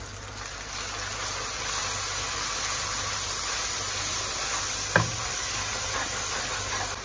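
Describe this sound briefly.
Onion-and-tomato masala with freshly added ground spices sizzling in hot oil in a nonstick pan while it is stirred with a wooden spoon.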